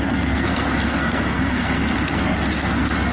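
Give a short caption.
Heavy diesel logging machinery running steadily, a continuous low engine drone, with scattered light clicks over it.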